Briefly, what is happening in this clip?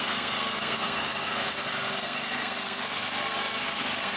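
Diesel engine driving an interlocking clay brick making machine, running steadily at an even speed throughout.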